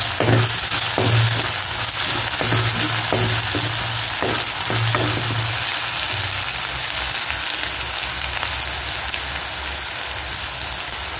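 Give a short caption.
Chopped onion sizzling as it fries in hot oil in a clay pot.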